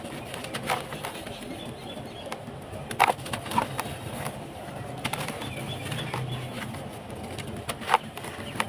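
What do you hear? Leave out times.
Dry, dusty sand-cement and stony lumps being crumbled by hand, a steady gritty hiss of powder and grit pouring into a basin. Sharp cracks and clicks come several times as lumps break.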